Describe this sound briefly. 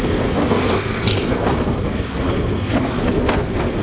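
Wind buffeting the microphone on a Sunfish sailboat under sail, over water rushing and splashing against the hull in many short splashes.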